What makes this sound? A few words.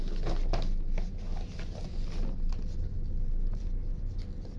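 contact paper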